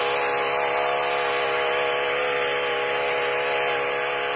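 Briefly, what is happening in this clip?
Brush cutter engine running steadily with a tiller attachment, its rotating tines digging into soil and grass.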